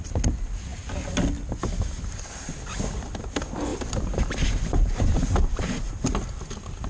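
Several irregular knocks and bumps on a Hobie Compass plastic kayak as the catch is handled aboard, over a low wind rumble on the microphone.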